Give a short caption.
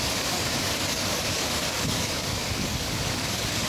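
Shiraito Falls' curtain of many thin cascades pouring over a rock wall into a plunge pool: a steady, even rush of falling water.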